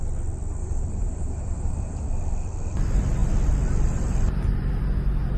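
Evening outdoor ambience: a steady low rumble of distant road traffic, with insects chirping in a high steady band that stops abruptly near the end.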